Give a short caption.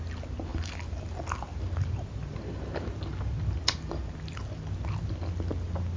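Close-miked chewing and mouth sounds of a person eating rice and greens with her fingers.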